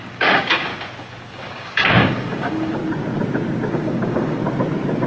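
A door clicking shut, then a sudden loud bang about two seconds in, followed by the steady, ticking din of mill machinery.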